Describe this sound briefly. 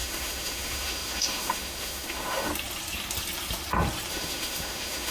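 Hot sauce being poured from its bottle into a bowl, with a faint steady hiss of oil frying.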